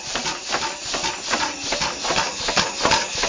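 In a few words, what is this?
steam engine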